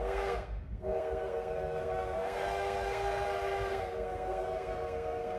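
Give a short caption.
Steam locomotive's chime whistle blowing a chord of several steady notes.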